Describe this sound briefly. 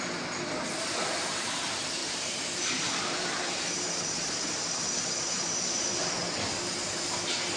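Steady machinery din on an aluminum cookware production line: a constant hiss with a low hum underneath and a high whine that comes and goes.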